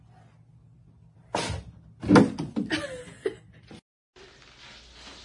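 A cat's cone collar knocking against wardrobe doors: a sharp knock about one and a half seconds in, then the loudest thud and a few lighter knocks over the next second or so.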